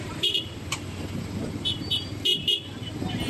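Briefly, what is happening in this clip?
Busy street traffic with a steady low rumble and several short, high-pitched horn toots from passing vehicles.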